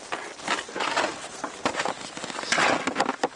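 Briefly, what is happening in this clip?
A pack of Siberian huskies whining and yelping excitedly at feeding time, mixed with scattered knocks and clatter.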